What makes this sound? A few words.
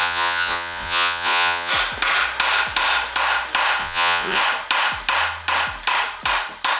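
hammer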